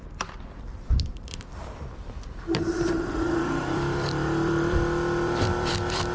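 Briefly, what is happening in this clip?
Makita cordless impact driver running screws out of a washing machine's top panel. After a few clicks and knocks of handling.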